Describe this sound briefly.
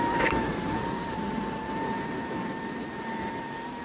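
Homemade cardboard air blower's 6 V high-speed DC motor running steadily: a high, even whine over the rush of air from its impeller.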